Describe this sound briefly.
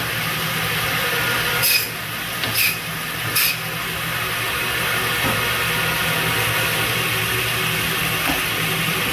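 Biro Model 55 meat band saw running steadily while its blade cuts through pork loins into Western ribs.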